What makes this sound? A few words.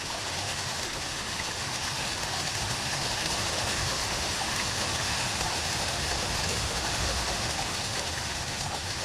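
water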